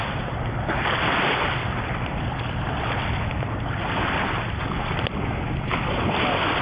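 Waves washing onto the beach, mixed with wind blowing across the microphone: a loud, steady rush that swells and eases every second or two.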